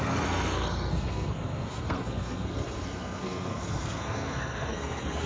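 Wind buffeting the microphone, a loud, steady rumbling noise, with a single sharp click about two seconds in.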